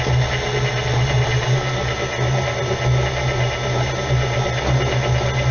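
Electric stand mixer running at a steady speed, its beater creaming softened butter in a stainless steel bowl: a constant motor hum.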